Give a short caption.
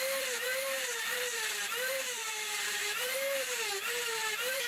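Dremel rotary tool whining at high speed as a diamond burr grinds wet stone.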